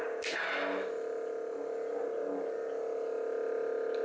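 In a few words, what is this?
lightsaber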